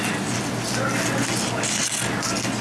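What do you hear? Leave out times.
Paper crinkling and rustling with short scrapes and tearing as a knife trims fat and silver skin off a deer hindquarter and the strips are pulled away by hand.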